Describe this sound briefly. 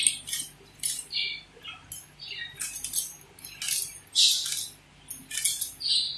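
Pumpkin and other vegetables being sliced by hand on a bonti, an upright curved floor blade.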